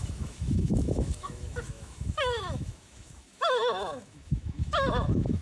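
African wild dogs giving high, wavering whining calls that glide downward, about four of them, as the pack circles a lioness.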